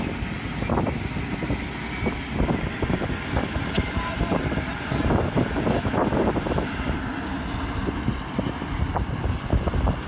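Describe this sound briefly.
Combine harvester running as it cuts wheat, a steady machine rumble broken by irregular wind buffeting on the microphone.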